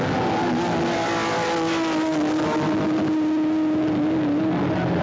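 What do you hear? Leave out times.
Several racing cars' engines running at once, their notes overlapping at different pitches and shifting up and down as the cars pass through a corner.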